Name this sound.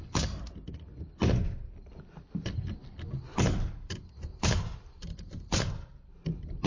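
nail gun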